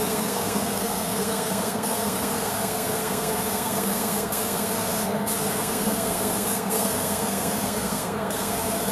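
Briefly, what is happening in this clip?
Compressed-air paint spray gun hissing over the steady hum of paint-booth fans.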